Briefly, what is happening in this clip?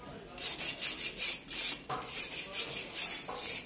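A large curved fish-cutting knife being sharpened.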